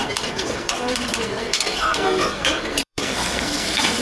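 Cutlery and crockery clinking in a string of sharp clinks, with murmured voices behind. The sound drops out for an instant about three seconds in.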